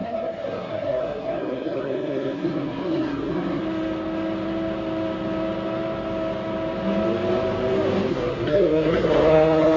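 Crane winch motor whining steadily as it lowers a bathyscaphe on its cable. About eight seconds in the whine dips and a new whine rises in pitch.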